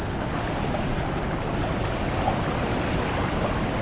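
Steady rush of flowing river water around a wading angler, an even noise with no distinct splashes.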